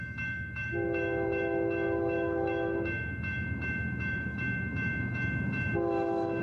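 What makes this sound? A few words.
train horn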